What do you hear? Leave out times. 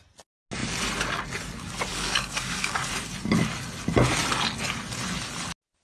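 Hands squeezing and pressing slime in a glass bowl.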